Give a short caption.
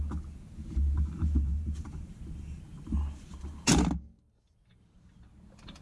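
Air wrench on a red air hose running in repeated short bursts as a brake caliper bracket bolt is spun out.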